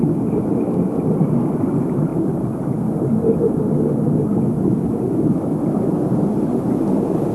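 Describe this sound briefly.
Water splashing and dripping, with many small clicks.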